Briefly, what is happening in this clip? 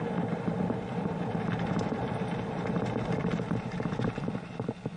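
Mountain bike rattling and clattering down a dirt and gravel trail, with dense, irregular knocks from the frame and parts over the tyres rolling on the loose surface.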